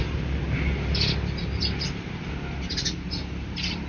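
Outdoor ambience: birds chirping in scattered short, high chirps over a low, steady rumble.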